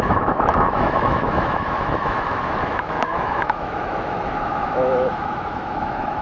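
The Krimml Waterfalls falling close by: a loud, steady rushing of water crashing onto rock, easing slightly a few seconds in. A short tone sounds briefly about five seconds in.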